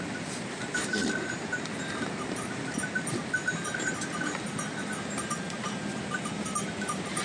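A flock of sheep and goats, with small bells on the animals tinkling on and off and one short bleat about half a second in, over a steady hiss.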